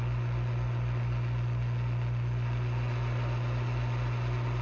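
Hot air rework station blowing steadily to reflow solder under a tiny flex-cable connector: a constant low hum with an even airy hiss.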